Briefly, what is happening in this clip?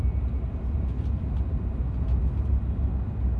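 Joetsu Shinkansen bullet train running at speed, heard inside the passenger cabin as a steady low rumble.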